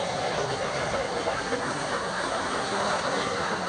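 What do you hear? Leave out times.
Dense city street traffic: buses and cars running and idling close by in a jam.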